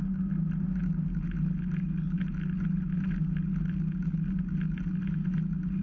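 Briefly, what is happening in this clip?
Mountain bike rolling along asphalt, heard through a mounted action camera: a steady hum of the tyres on the road with wind rumbling over the microphone, and scattered small clicks and rattles.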